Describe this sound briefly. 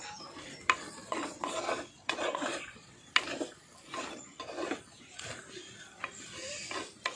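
A ladle stirring and scraping thick chopped rose-apple pickle in a clay pot, in short irregular strokes.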